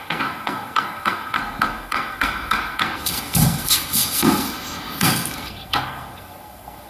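A hammer tapping a wooden tapping block against the edge of a laminate plank, about three to four light taps a second, knocking the snap-lock joint closed. Then come a few louder, uneven knocks as the next laminate plank is angled into the joint and laid down.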